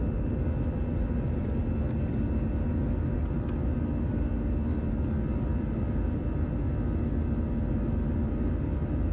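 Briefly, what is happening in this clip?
Airbus A319 cabin noise in flight, heard inside the cabin by the wing: a steady rumble of jet engines and rushing air, with a constant hum in several tones over it.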